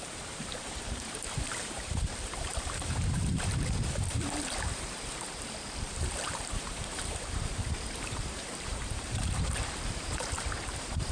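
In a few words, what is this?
wind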